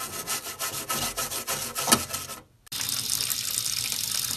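A toothbrush scrubbing a wet circuit board in window cleaner, in quick rubbing strokes. After a brief break a bit over halfway through, a steady hiss of running water.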